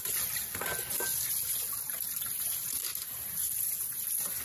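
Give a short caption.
Kitchen tap running into a sink as a metal pan is rinsed.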